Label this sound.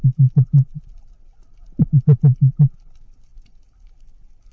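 knocking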